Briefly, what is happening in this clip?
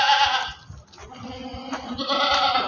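Sirohi goats bleating.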